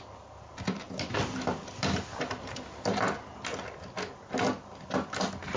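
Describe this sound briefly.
Plastic K'nex rods and connectors clicking and snapping as they are fitted and pushed along by hand, a series of irregular sharp clicks.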